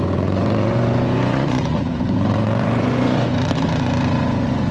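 Custom Harley-Davidson Fat Boy's Milwaukee-Eight 114 V-twin running loud through its TBR 2-into-1 exhaust, revved up and down, with the pitch rising and falling.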